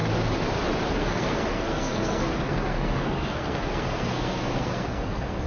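Steady rush of wind through leafy trees, with a few short high bird chirps about one and a half seconds in and again near the end.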